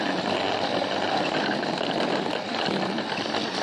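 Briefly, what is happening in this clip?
Battery-powered Plarail toy train (Thomas) running along plastic track, its small motor and gearbox whirring steadily while the wheels rattle over the track with scattered clicks.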